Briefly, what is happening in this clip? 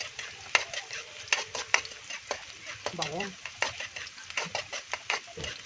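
Metal spatula stirring chopped onion and garlic frying in oil in a wok. Sharp, irregular clinks of metal on metal run over a steady sizzle.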